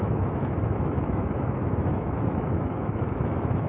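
Steady running noise of a vehicle travelling along a concrete road: engine, tyre rumble and wind on the microphone blended into a continuous low-heavy roar with no breaks.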